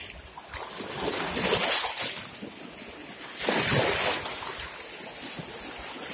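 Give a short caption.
Small waves splashing against shoreline rocks and the legs of a folding chair standing in the shallows.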